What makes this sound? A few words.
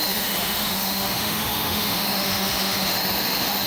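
drone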